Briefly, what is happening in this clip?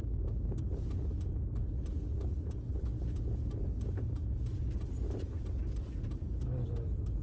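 Car interior noise while driving: a loud, steady low rumble of engine and tyres on the road.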